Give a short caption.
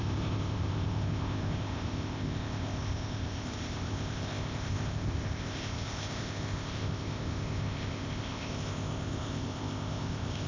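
Low, steady rumble of diesel locomotives on an approaching train, growing gradually louder.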